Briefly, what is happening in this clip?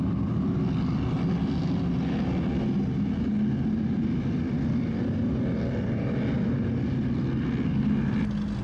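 Engines of several high-performance offshore powerboats (cigarette-style go-fast boats) running at speed, a loud, steady, deep drone with rushing water and wind.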